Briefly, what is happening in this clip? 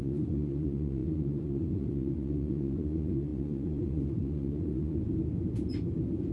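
Steady low rumble of engine and airflow noise inside the cabin of a Boeing 737-800 climbing after takeoff.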